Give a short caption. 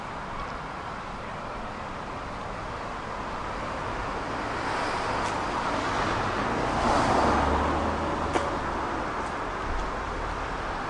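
Street traffic with cars passing one after another.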